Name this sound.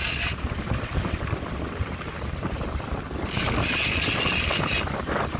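fishing reel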